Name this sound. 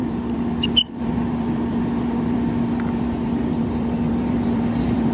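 fire engine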